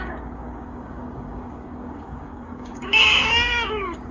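Persian cat meowing: a falling meow fades out at the start, then one louder, longer meow comes about three seconds in, rising and then falling in pitch.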